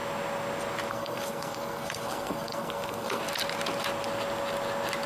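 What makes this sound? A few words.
camera handling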